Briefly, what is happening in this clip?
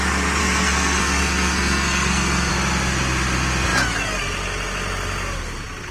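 Diesel engine of a 3-ton forklift running steadily at raised revs while the mast lifts the paper roll clamp.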